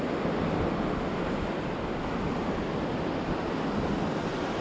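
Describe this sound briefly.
Ocean waves breaking and washing up on the beach, a steady rushing, with wind buffeting the microphone now and then.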